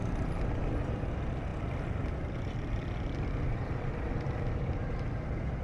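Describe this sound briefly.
Steady traffic noise heard while moving through city streets: engines of motorcycles and auto-rickshaws running close by, with road rumble.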